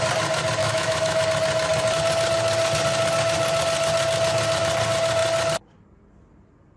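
Toy dinosaur track set's small DC motor and plastic gear-driven escalator, overdriven at 25 volts from a bench power supply, running with a steady high whine over a fast plastic clatter. The sound cuts off suddenly about five and a half seconds in as the power is switched off.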